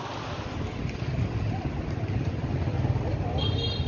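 Busy street traffic: motorbike engines running close by with a steady low rumble and faint voices in the background, and a short high beep just before the end.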